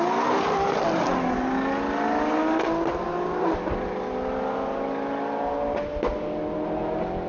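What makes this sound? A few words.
race car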